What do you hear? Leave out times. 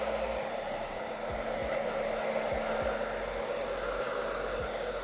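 Handheld hair dryer running steadily, blow-drying a client's hair: an even rush of air over a faint motor hum.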